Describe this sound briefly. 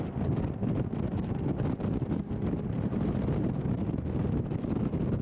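Mazda MX-5 roadster driven hard on a race track with the top down: its engine runs under heavy wind rush.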